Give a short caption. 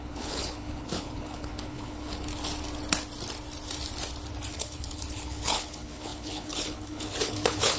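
Hands handling parts and packaging of an HID projector headlamp kit on a tiled floor.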